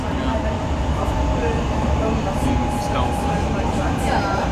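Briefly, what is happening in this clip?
Running noise heard inside a Hamburg S-Bahn class 472 electric train under way: a steady low rumble of wheels on track.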